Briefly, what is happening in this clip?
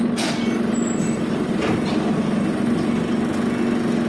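Scania N113CRB city bus heard from inside the cabin: its rear-mounted engine drones steadily while driving.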